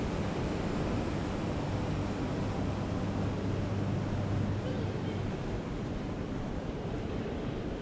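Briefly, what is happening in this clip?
Steady rushing background noise of a large indoor shopping centre, with a low steady hum underneath.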